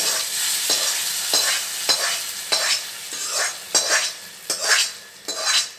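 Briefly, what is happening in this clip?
Hot oil tempering of panch phoron, dried red chilli, garlic and curry leaves sizzling as it hits a curd-and-pumpkin curry.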